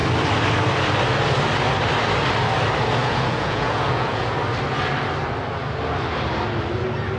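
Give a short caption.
A pack of dirt modified race cars running hard around a dirt oval, engines at high revs swelling and fading as the cars pass.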